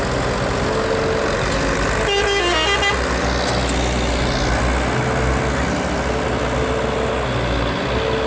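Case IH JX65C tractor's diesel engine running hard under load while towing a Massey Ferguson 285 bogged down in deep snow. A brief pitched call or toot sounds over it about two seconds in.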